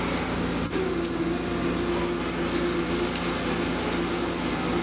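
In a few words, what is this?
engine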